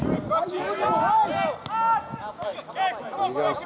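Men's voices calling and shouting across a football pitch during play, with one sharp knock a little before halfway through.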